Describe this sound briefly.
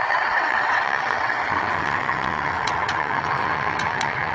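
Model Rapido VIA Rail FPA-4/FPB-4 diesel train with passenger cars rolling past on the track. Its steady running sound slowly fades as it moves away, and sharp clicks and rattles from the wheels on the rails come through as the cars pass.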